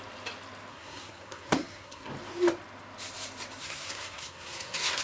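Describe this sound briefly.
Long bamboo cooking chopsticks stirring and breaking up ground chicken in a frying pan, with irregular scraping and a few sharp taps against the pan, over a steady low hum.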